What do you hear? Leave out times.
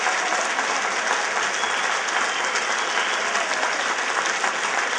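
Large audience applauding.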